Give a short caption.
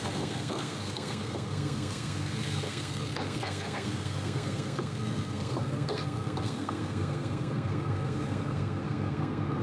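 Rice vermicelli and greens stir-frying in a wok over a gas burner: steady sizzling with the scrape and clatter of a metal spatula stirring the noodles.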